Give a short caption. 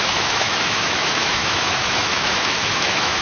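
Steady heavy rain: an even hiss with faint scattered drop ticks.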